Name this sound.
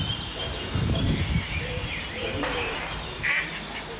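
rifle shots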